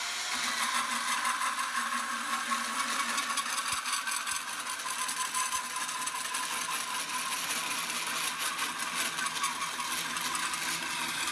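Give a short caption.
Motor-driven 4-inch bimetal hole saw on a tube notcher cutting into a lubricated 4-inch mild steel tube, a loud, steady grinding of saw teeth on steel over the hum of the drive.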